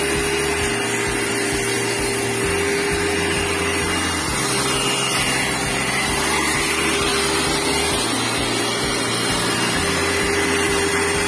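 Portable high-pressure washer running steadily, its motor humming under the hiss of the water jet spraying.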